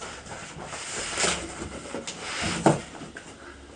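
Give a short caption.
Cardboard monitor box being opened by hand: the cardboard rubbing and scraping as the flaps are worked open, with a few knocks.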